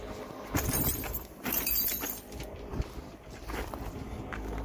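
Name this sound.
horse trailer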